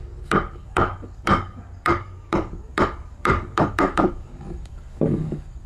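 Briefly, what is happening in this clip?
Hand-cut wooden timber joint being knocked together.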